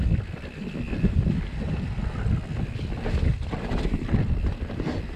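Wind buffeting the microphone, an uneven low rumble that rises and falls in gusts.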